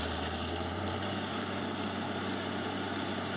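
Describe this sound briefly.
Truck-mounted borewell drilling rig's diesel engine running steadily.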